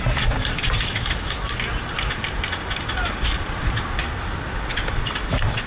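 Scattered sharp clicks and snaps at an irregular pace, the loudest about five seconds in, over a low rumble of wind or handling on the camera microphone.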